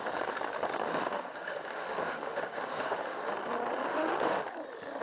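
Plarail toy train running along plastic track, heard close up from on board: a steady whir of its small motor and gears with a dense rattle of plastic wheels clicking over the track joints, swelling briefly about three and a half seconds in.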